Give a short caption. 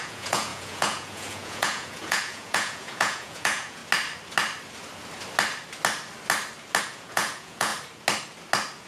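Hand hammer forging a hot rail spike on a mild steel block anvil.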